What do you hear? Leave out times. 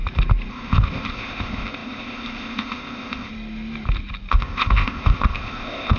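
Can-Am 500XT ATV's Rotax V-twin engine running under load up a steep trail, holding a steady pitch with a few brief dips. Frequent sharp knocks and thumps come through as the machine jolts over the rough, rutted ground.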